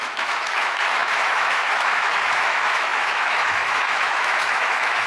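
Audience applauding, building up within the first second and then holding steady until it cuts off suddenly near the end.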